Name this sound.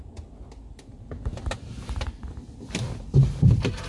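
car engine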